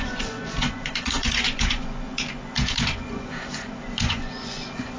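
Typing on a computer keyboard: irregular key clicks, quicker in the first couple of seconds and thinning out towards the end.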